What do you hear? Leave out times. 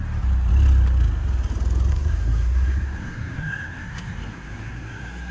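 Mercedes-Benz C230 Kompressor's supercharged 1.8-litre four-cylinder engine pulling away on a test drive.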